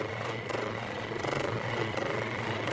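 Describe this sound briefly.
Handheld percussion massage gun running steadily, its head rapidly hammering against the muscles of a person's back and neck.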